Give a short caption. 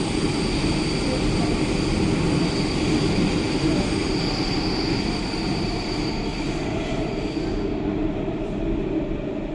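Athens Metro Line 3 train running through a tunnel, heard from inside the carriage.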